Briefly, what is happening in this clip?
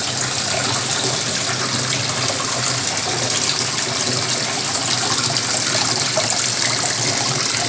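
Water from a small faux-rock pond fountain falling and splashing steadily into its fish pool, a continuous even rush of water.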